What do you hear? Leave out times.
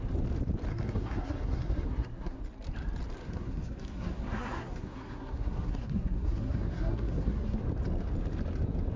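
Wind rushing over the microphone, with tyre and trail noise from a mountain bike riding downhill.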